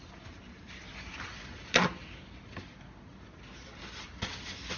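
A single sharp knock on the kitchen counter about two seconds in, then soft rustling of paper towels with a few light taps.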